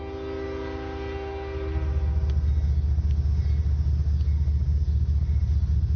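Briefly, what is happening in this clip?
CSX diesel freight locomotive sounding its horn in two long blasts.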